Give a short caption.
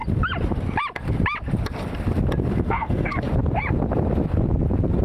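Dogs yipping, barking and whining as they play in shallow surf, over a steady rumble of wind on the microphone.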